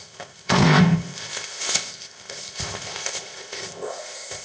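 Flat's front door shutting with a loud thud about half a second in, followed by a few softer knocks and clicks as it is locked.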